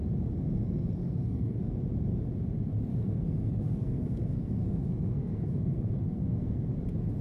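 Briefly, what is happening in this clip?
Steady low rumble of a jet airliner's cabin on approach to landing: engine and airflow noise heard from inside, holding an even level throughout.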